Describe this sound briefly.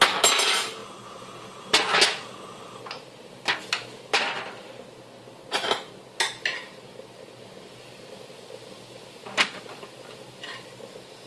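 Metal spoon knocking and scraping against an aluminium pan and a foil takeaway tray as biryani rice is scooped across.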